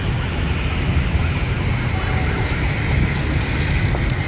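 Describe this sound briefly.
Diesel locomotive engine running as a locomotive-hauled train rolls slowly toward the microphone.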